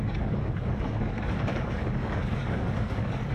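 Roller coaster train rolling along its track, a steady rumble with light rattling clicks from the wheels and cars.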